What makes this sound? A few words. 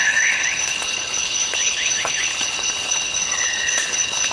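birds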